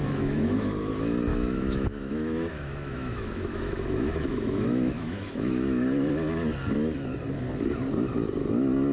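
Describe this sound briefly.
Yamaha YZ250 two-stroke single-cylinder dirt bike engine revving up and dropping off again and again as it is ridden along a rough trail, heard from on the bike.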